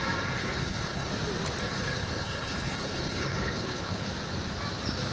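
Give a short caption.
Outdoor ambience of steady background noise.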